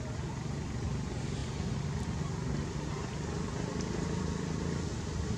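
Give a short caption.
A small engine running steadily nearby: a continuous low rumble.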